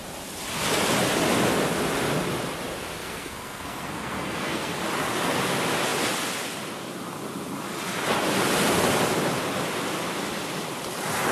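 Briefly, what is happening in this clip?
Ocean waves washing in and receding.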